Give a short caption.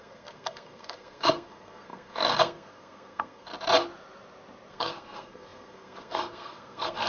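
Hand chisel paring the rounded end of a small wooden part, making short scraping cuts at irregular intervals, about a dozen in all.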